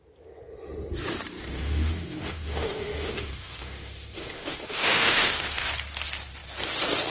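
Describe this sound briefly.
Footsteps through dense ferns and undergrowth, with fronds and leaves rustling and brushing against the walker.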